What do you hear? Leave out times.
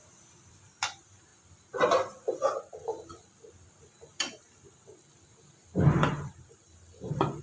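A flat spatula scraping and knocking against a kadai as fried golden-brown onions are pushed aside and lifted out of the hot oil.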